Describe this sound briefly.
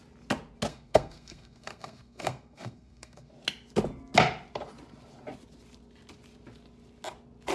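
Large kitchen knife being worked lengthwise through a raw spaghetti squash's hard rind on a plastic cutting board: irregular knocks and thunks.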